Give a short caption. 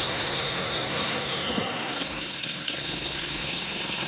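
Electric demolition hammer chiseling into a concrete wall, its hammering running steadily.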